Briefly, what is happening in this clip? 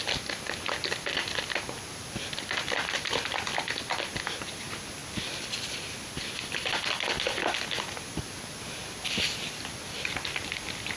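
Hands squishing and rubbing hair dye through hair close to the microphone.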